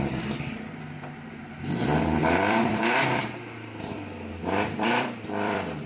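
Off-road 4x4's engine revved hard on a steep dirt hill climb: three rising revs, about two seconds apart, over lower running in between.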